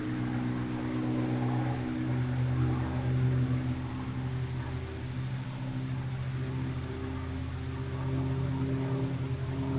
Crystal Bridges Museum of American Art, Bentonville, Arkansas, USA - Crystal Bridges Pond
Sound of the labyrinth weir system emptying into a pond at Crystal Bridges Museum of American Art interrupted by the sound of a plane.
Arkansas, United States, 8 October 2021, ~18:00